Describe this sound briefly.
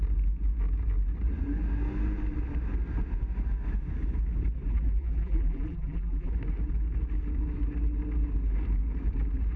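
ATV engine running under way, heard up close from the riding quad, its pitch rising and falling gently with the throttle over a steady rumble.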